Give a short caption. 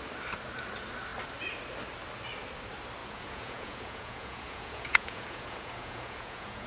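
A steady, high-pitched insect chorus of crickets or katydids, with occasional bird chirps and a few sharp clicks.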